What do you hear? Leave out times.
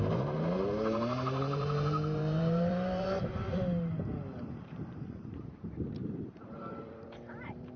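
BMW E46 M3's straight-six, breathing through a Rogue Engineering exhaust, held at a steady rev on launch control.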